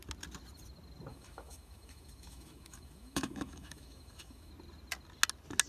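Scattered sharp clicks and taps of fishing gear being handled while packing up, the loudest two near the end, over a faint steady high trill of night insects.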